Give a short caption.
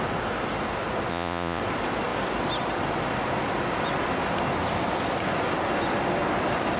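Diesel locomotives of a Norfolk Southern freight train approaching slowly, a steady engine rumble that grows gradually louder.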